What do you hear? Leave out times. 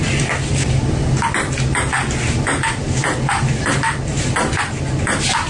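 Table tennis rally.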